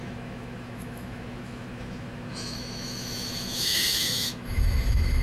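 A man's breathing close to the microphone: near silence at first, then a faint, drawn-out breath about two and a half seconds in, followed by a shorter breath with a low puff near the end.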